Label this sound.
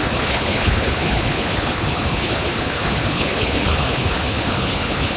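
wind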